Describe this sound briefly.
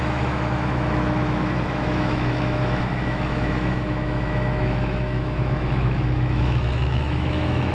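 Tractor diesel engines and a self-propelled forage harvester running while chopping silage maize.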